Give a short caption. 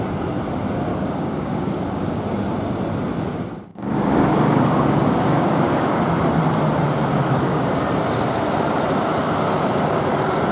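Road traffic at a busy junction: tour buses and motorcycles passing.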